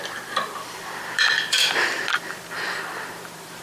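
Metal screw lid of a glass jar being twisted off, with three sharp clicks and knocks between about one and a half and two and a half seconds in as the lid comes free and is set down on the stone counter.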